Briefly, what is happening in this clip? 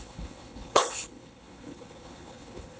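A plastic spoon scooping chocolate drink powder out of a metal tin, in a few short scraping, rustling strokes with pauses between them.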